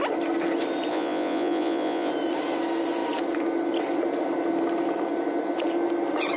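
Cordless drill spinning a rubber valve stem against the painted saddlebag to rub off reflector adhesive: a high whine starts about half a second in and cuts off sharply about two and a half seconds later, over a steady low hum.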